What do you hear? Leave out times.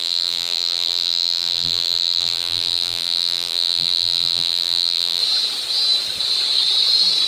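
A chorus of insects: a steady, high-pitched shrill trill that pulses quickly and never stops.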